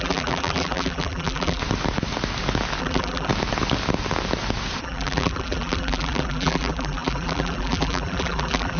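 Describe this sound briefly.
Heavy rain hitting an umbrella held overhead: a steady hiss full of dense, sharp drop hits.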